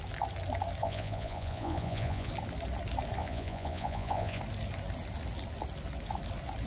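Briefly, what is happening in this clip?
Footsteps through wet snow and slush on a city sidewalk.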